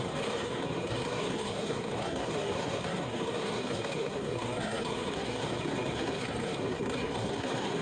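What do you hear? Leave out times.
Vertical milling machine's carbide-insert face mill taking a light cut across a medium-carbon steel block.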